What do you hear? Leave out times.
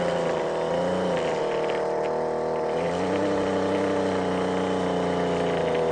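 Weed eater with an edger attachment running steadily as its blade cuts a shallow trench through lawn turf.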